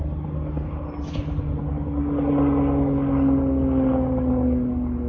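Propeller aircraft flying past: its engine drone swells about two seconds in and fades again, its pitch slowly dropping as it goes by, over a steady low rumble.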